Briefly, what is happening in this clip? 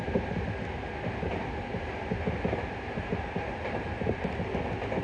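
Yokohama Municipal Subway 3000A-series train running through a tunnel: steady rumble of wheels on rail, with the tones of its Mitsubishi GTO-VVVF inverter and traction motors.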